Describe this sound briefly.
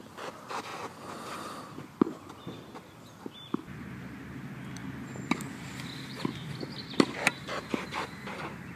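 Tennis balls being hit with a racket and bouncing on the court.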